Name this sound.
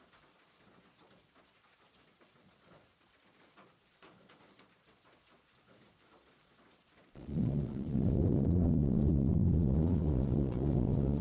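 rumble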